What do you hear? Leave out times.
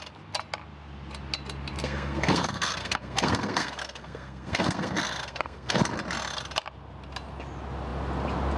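Ryobi CS26 two-stroke string trimmer engine running on its first fire after a carburetor replacement.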